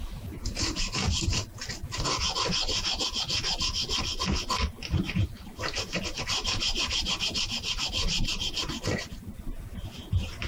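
A toothbrush scrubbing the dirty fader tracks and circuit board of a Behringer mixer in rapid back-and-forth strokes. The scrubbing comes in two long spells with a short break in the middle, and there is one sharp tap about four seconds in.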